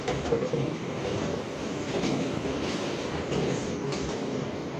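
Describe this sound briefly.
R143 subway car running at speed along elevated track, heard from inside the car: a steady rumble of wheels on rail, with occasional clacks over rail joints.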